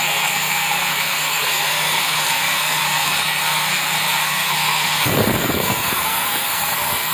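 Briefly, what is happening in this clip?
Band sawmill running steadily, its blade sawing through bengkirai hardwood.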